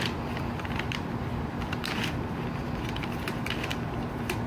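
Brown paper lawn bag crinkling and rope rustling as the rope is knotted around the bag's neck on the mower's chute: a few short, scattered crackles over a steady low background hum.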